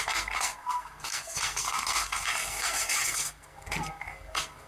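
Cornstarch and baking powder sifted by shaking a plastic sieve: dry, scratchy shaking for about three and a half seconds, then a few light taps.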